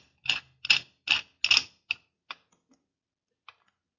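Metal clicks from the steel duck-head adapter's bolt and bracket being worked by hand: six sharp, evenly spaced clicks about two and a half a second, then a few faint scattered ticks.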